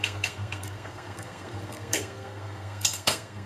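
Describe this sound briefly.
A pot of coconut-milk stew bubbling at a steady boil, with a scatter of sharp metal clinks of a utensil against the pot.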